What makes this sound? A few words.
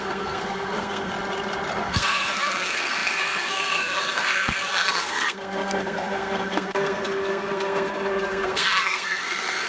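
thickness planer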